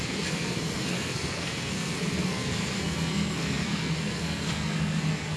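Steady road traffic noise with a low engine hum that grows louder about one and a half seconds in and eases near the end.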